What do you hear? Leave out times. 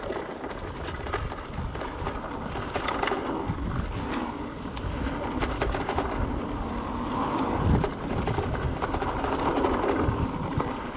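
Mountain bike rolling down a dirt flow trail: knobby tyres running over the ground and the bike rattling and knocking over bumps, with a low rumble underneath. The loudness swells and drops repeatedly.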